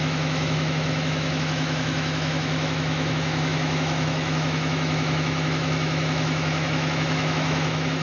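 Diesel engine of an Escorts HD85 double-drum tandem road roller idling, freshly started: a steady, unchanging low drone.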